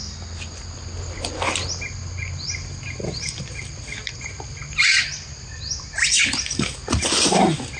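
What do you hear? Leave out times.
Outdoor forest ambience.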